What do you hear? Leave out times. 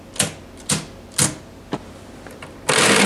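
Monroe L-series electric adding machine (calculator): a few single key clicks as a number is set on the keyboard.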